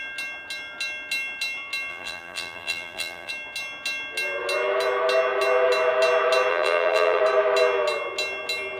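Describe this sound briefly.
Steam locomotive chime whistle sounding several notes at once as one chord, blown long, long, short, long: the standard grade-crossing signal.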